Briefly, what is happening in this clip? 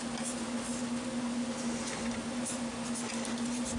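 Cotton swab scrubbing a freshly soldered surface-mount transistor on a circuit board, cleaning the joint: faint scratchy rubbing and small ticks. A steady low hum runs underneath.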